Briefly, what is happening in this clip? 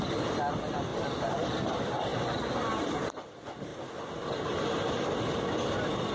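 Running noise of a passenger train heard from an open coach door: wheels rolling on the rails with rushing wind.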